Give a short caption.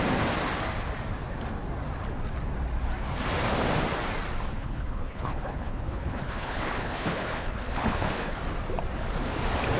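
Small Mediterranean waves washing onto a sandy shore.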